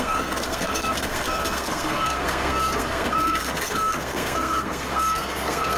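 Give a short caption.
Heavy machinery running.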